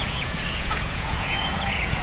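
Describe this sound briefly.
Small birds chirping intermittently and faintly over a low steady background rumble.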